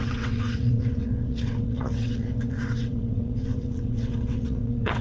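Pages of a paperback book being turned by hand: soft paper swishes and rustles, with a sharper page flick about five seconds in. A faint steady hum sits underneath.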